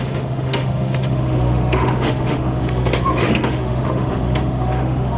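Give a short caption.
Kubota U55-4 mini excavator's diesel engine running steadily under load as it digs a trench.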